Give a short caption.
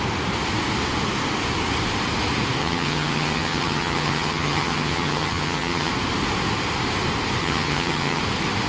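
Steady rushing of whitewater in a mountain creek, an unbroken loud roar with no change.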